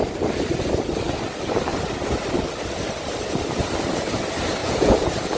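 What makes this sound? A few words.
ocean waves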